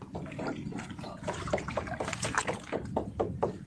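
Oysters being knocked loose and gathered from a bamboo post in shallow seawater: a quick series of sharp shell clacks and knocks, several a second, with water sloshing.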